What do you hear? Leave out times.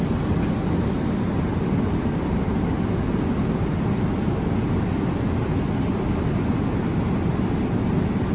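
Steady noise inside the cabin of a Boeing 777-300ER airliner: engines and airflow.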